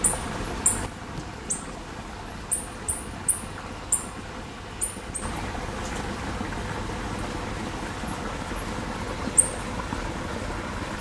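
Young coati giving a series of short, very high-pitched chirps, about ten in quick irregular succession, then a single chirp near the end.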